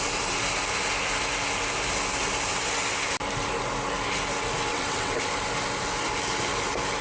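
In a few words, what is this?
frying food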